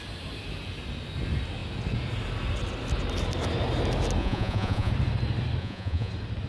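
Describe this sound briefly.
Street traffic noise.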